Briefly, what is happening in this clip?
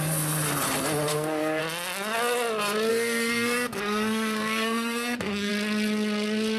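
2017 World Rally Cars' 1.6-litre turbocharged four-cylinder engines revving hard as the cars pass flat out. The note dips, climbs and holds high, breaking off sharply and picking up again a few times at gear changes.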